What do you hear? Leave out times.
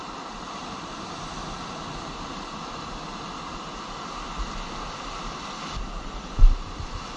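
Surf breaking and washing in over the shallows: a steady hiss of waves and foam.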